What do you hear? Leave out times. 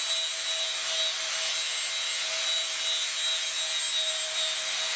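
A gas torch runs with a steady rushing flame as it heats a small steel scythe anvil.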